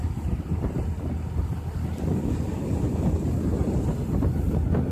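Wind buffeting the microphone: a loud, steady low rumble without a clear pitch.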